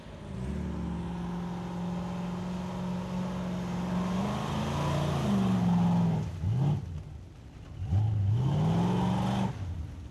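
Lifted mud-bogging pickup truck's engine under load in deep mud. It holds steady revs for a few seconds, then revs up and drops back twice, and falls away about nine and a half seconds in.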